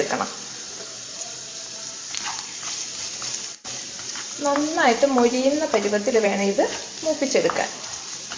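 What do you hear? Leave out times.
Chopped garlic and ginger sizzling in hot oil in a nonstick kadai, stirred with a spatula.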